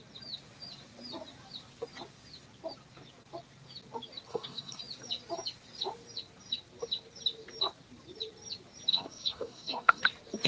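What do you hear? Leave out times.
Chickens clucking.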